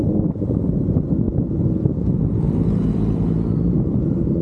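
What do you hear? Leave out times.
Kawasaki Ninja ZX-4RR's 399 cc inline-four engine running hard on the road. Its note climbs and falls back in pitch several times as the bike accelerates through the gears.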